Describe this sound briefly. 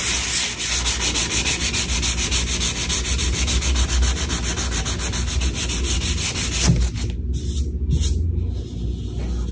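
Hand sanding of spot putty on the primed steel frame of a 1979 VW bus door with a sanding sponge, in quick back-and-forth rubbing strokes.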